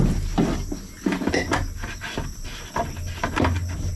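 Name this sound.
water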